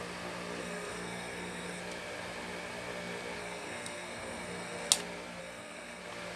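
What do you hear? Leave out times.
A steady mechanical hum.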